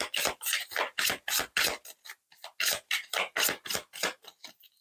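A deck of oracle cards being shuffled by hand: a quick run of crisp card snaps, about four or five a second, that thins out near the end.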